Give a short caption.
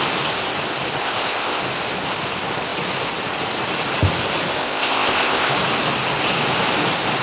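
Heavy rain pouring steadily onto wet paving.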